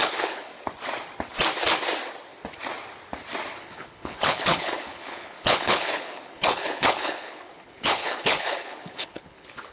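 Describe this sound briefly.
Pistol shots fired in quick pairs, about a dozen in all, with short pauses between groups as the competitor moves between shooting positions on a practical shooting stage.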